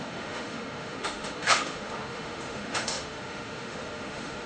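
Kitchen utensils knocking: spatulas and a wooden cutting board handled at the stove give three sharp clicks, the loudest a little under two seconds in, over a steady hiss.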